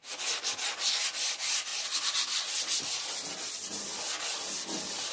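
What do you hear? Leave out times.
Hand sanding the painted aluminum hull of a jon boat with a sanding pad.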